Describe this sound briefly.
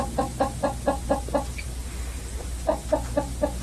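Domestic hens on straw nest boxes clucking.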